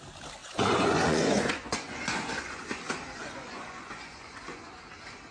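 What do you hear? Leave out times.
A voice cries out as a wooden dock gives way under a person.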